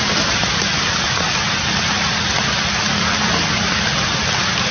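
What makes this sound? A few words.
ambient noise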